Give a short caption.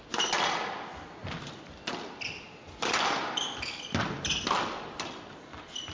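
A squash rally on a glass court.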